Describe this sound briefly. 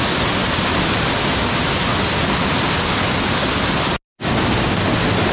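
Waterfall pouring down a rock face: a steady, loud rush of falling water.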